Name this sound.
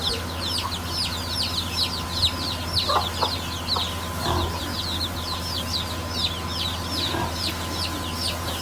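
chicks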